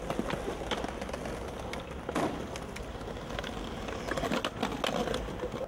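Skateboard wheels rolling with a steady low rumble, broken by sharp clacks of the board, with three loud ones close together a little past the middle.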